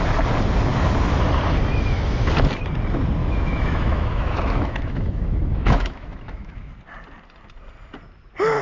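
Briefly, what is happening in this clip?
Wind buffeting the microphone and knobby mountain bike tyres rolling over a dirt jump trail at speed, with a few sharp knocks along the way.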